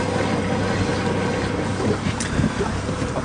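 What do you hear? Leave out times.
A small boat running slowly on calm water: a steady low motor hum with water washing at the hull, and a few short, sharp clicks.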